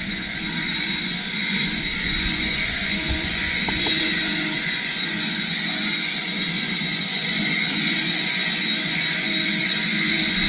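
Greenworks 40-volt battery-powered leaf blower running steadily, a rush of air with a high steady fan whine.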